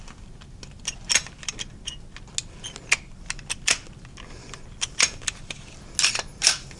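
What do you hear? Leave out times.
Pistol being worked by hand in an attempt to strip it: about a dozen sharp, separate clicks and clacks of the slide and frame, spaced unevenly. The pistol won't come apart.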